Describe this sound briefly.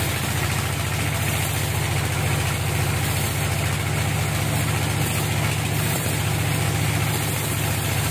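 Band sawmill running and cutting lengthwise through a large teak log: a loud, steady machine noise with a strong low hum.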